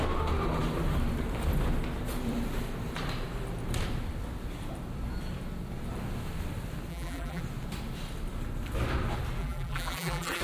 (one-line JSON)
{"title": "Montreal: Royal Bank on Guy - Royal Bank on Guy", "date": "2009-02-15 16:28:00", "description": "equipment used: Olympus LS-10 & OKM Binaurals\nGetting money out of the ATM", "latitude": "45.50", "longitude": "-73.58", "altitude": "57", "timezone": "America/Montreal"}